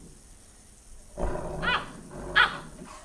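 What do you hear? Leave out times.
Newfoundland dogs playing: a few short barks and yips.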